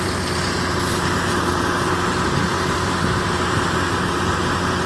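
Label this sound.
engine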